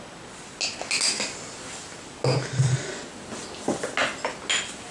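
Glass perfume bottles set down on and picked up from a table: a series of short clicks and clinks, the loudest a knock with a dull thud about two and a half seconds in.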